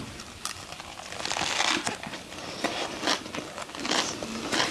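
Close-miked eating sounds: a bite tearing into a fresh rice paper roll filled with raw lettuce, sesame leaves, chives and cilantro, then chewing. Irregular crisp crunches and crinkles from the leafy filling, the loudest about two seconds in.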